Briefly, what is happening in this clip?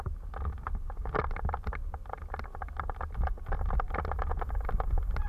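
Mountain bike descending a bumpy dirt trail at speed, heard from an onboard camera: wind buffeting the microphone as a constant low rumble, with continual rattles and knocks from the bike over the bumps.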